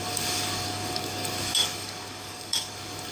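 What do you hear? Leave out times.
A spoon knocking and scraping against a ceramic baking dish while spreading meat sauce: about a dozen sharp clinks at irregular intervals, with soft scraping and smearing between them.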